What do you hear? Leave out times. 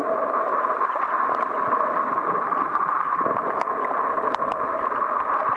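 Muffled underwater ambience picked up by a Sony DSC-TX5 waterproof compact camera held underwater: a steady dull hiss centred on a mid-pitched band, with scattered faint clicks.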